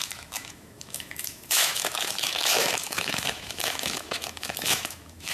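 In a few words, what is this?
foil wrapper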